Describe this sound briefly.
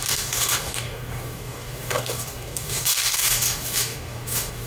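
Foil wrapper of a Panini Prizm basketball card pack being torn open and crinkled in the hands as the cards are slid out. There are several bursts of crinkling.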